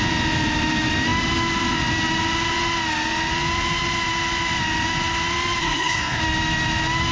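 FPV quadcopter's electric motors and propellers whining steadily, heard from the camera on the drone itself, the pitch dipping and rising slightly as the throttle changes.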